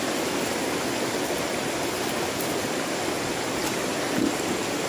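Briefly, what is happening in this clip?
Swift, shallow river water rushing steadily over rocks, with a few brief clicks along the way.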